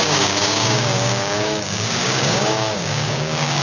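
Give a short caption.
Several demolition derby compact cars' engines revving and running at once, their pitches rising and falling over one another as they drive and ram around the arena.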